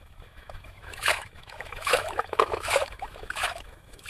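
Hands digging and scooping through sand in a toy dump truck's bed: a series of irregular gritty scrapes and rustles.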